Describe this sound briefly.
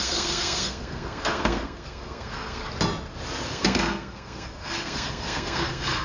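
Commercial dish room work.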